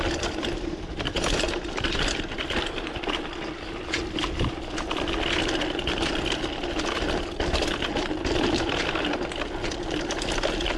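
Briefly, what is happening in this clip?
Mountain bike riding over a rough dirt trail: steady rattling and knocking from the bike over bumps.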